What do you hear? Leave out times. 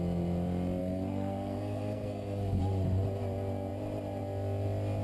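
Classic Mini race car's four-cylinder A-series engine, heard from inside the cabin and running hard at racing speed.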